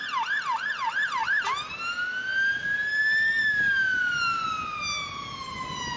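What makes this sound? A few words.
siren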